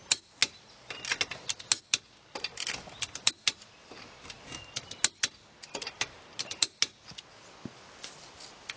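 Click-type torque wrench tightening a car's lug nuts to 115 ft-lb: the ratchet ticking in quick runs as it is swung back, and sharp clicks as the wrench lets go at its set torque, in an irregular series.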